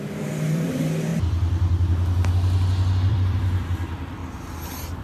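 A motor vehicle's engine running, a steady low drone; the sound changes abruptly about a second in and swells again near the end.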